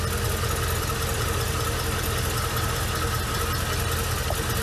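Chevrolet Silverado pickup's engine running at a steady idle, heard from beneath the truck.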